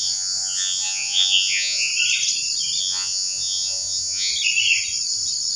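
A steady high insect drone from the undergrowth, with wild birds chirping and calling back and forth over it in short, scattered phrases.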